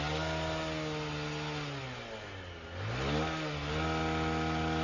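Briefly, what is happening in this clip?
Honda Shine motorcycle's single-cylinder engine revved hard several times.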